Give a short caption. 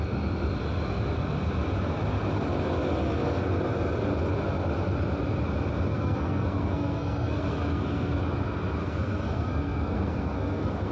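Road traffic at a city intersection.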